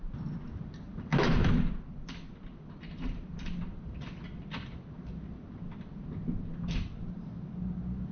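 Glass commercial entrance door opening with one loud clunk about one and a half seconds in, followed by a scatter of lighter clicks and taps.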